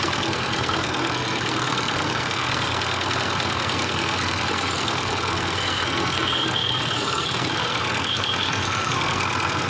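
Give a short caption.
Belt-driven sugarcane crusher running steadily, its motor humming and its geared steel rollers grinding through stalks of cane as they are fed in.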